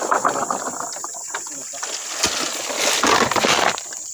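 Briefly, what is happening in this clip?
Oil palm fruit bunches handled with a metal pole during truck loading.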